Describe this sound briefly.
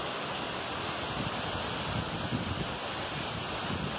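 Waterfall pouring down rock ledges into a pool: a steady rush of falling water, with some irregular low buffeting.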